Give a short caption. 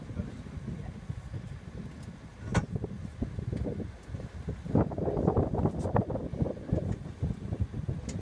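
Sounds aboard a sailing yacht under way: a steady low rumble, with scattered sharp clicks and knocks from deck hardware as the crew works the lines.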